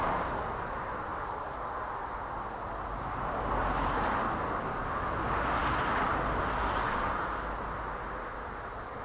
Soundscapes > Urban
Exterior ambience. Windy. Close to a busy road. AT BP4025 (X/Y) (inside Rycote's BBG with fur) into Sound Devices 302 into Sony M10 (Line input). Would be useful if Low pass EQ filter to remove the plants moved by the wind. ··························· Ambiente exterior. Soplaba viento. Cerca de una carretera concurrida. AT BP4025 (X/Y) (dentro del BBG de Rycote, con el pelo) al Sound Devices 302 al Sony M10 (Entrada de Línea). Quizás sirva con un Filtro pasa bajos para quitar la vegetación que mueve el viento.